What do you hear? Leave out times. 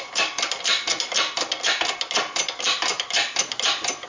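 Shop press running as its ram presses a new carrier bearing onto a GM 10-bolt differential carrier through an old bearing race. A few scattered knocks while the parts are set in place.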